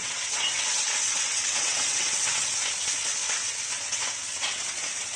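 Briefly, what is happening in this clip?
Raw desi chickpeas frying in hot oil in a wok with onion, garlic and ginger: a steady sizzle with scattered small ticks.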